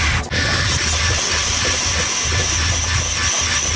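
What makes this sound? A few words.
power tool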